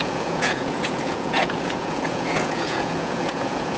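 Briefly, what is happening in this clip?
A machine vise is wound shut to press mild-steel crank webs onto the pins of a Stuart 10v model crankshaft, giving scattered small metal clicks and creaks over a steady background hum.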